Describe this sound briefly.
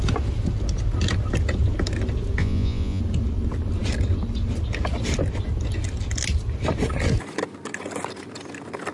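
Light rustling and scattered small plastic clicks as wiring and connectors for a trailer brake controller are worked and tucked in by hand behind the lower dash panel.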